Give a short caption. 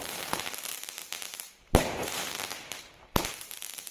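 Xplode Rap 9-shot fireworks battery firing.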